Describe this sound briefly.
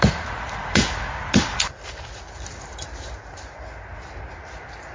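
Small hatchet chopping a stick of wood held against a log.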